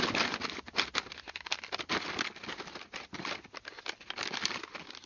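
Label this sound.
plastic packets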